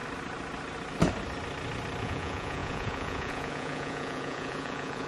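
A motor vehicle's engine idling steadily nearby, with a single sharp knock about half a second in.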